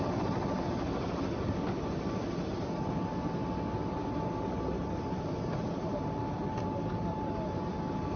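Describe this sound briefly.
Military helicopter's turbine and rotor running loud and steady, heard from inside the cabin at the open door, with a steady high whine over the noise.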